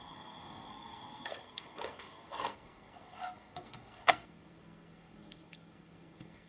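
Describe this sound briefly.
Kitchen prep sounds: a knife, utensils and a plate clinking and scraping in scattered bursts, including a knife spreading pesto across toasted bread.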